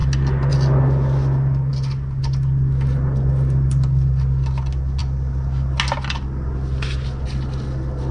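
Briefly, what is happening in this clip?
Scattered metal clinks and taps of a hand wrench working bolts on the car's underside, a few sharper knocks among them, over a steady low hum.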